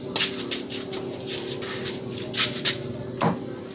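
Short scraping and rubbing noises and one sharp click about three and a half seconds in, from hands shifting the deflection yoke on the picture tube's neck of a Sharp slim CRT TV to centre the picture.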